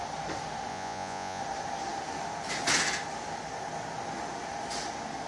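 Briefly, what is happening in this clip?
Automatic flatbed screen-printing machine running.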